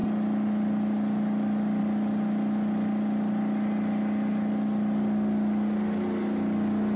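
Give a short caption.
Detroit Diesel 20V149 two-stroke V20 diesel engine running steadily on a test stand.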